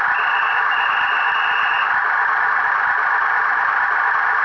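Model railcar's sound decoder playing a diesel railcar engine (an ESU Poyaud engine sound) as a steady, thin, tinny running noise through the model's small built-in speaker. A thin high tone sounds briefly twice in the first two seconds.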